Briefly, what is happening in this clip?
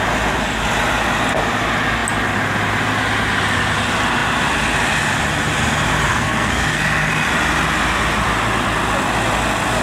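Bobcat 331 mini excavator's diesel engine running steadily while it digs, with the rush of cars passing on the road.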